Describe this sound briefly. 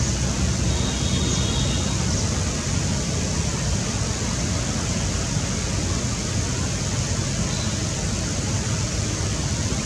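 Steady, even rushing background noise.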